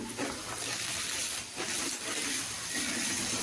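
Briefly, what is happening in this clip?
Plastic packaging crinkling and a cardboard box rustling while an air conditioner's indoor unit is unpacked, in irregular handling noise with many short sharp crackles.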